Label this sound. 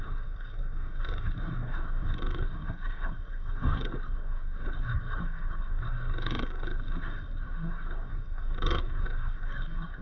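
boat engine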